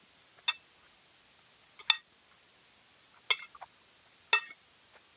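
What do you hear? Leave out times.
Metal fork and spoon clinking against a ceramic plate while eating: about a dozen short, ringing clinks at irregular intervals.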